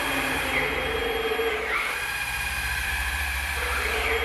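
5-axis CNC router running with no workpiece: its axis drives whine in rising and falling pitch sweeps roughly every two seconds as the head moves and tilts, over a loud, steady machine hum.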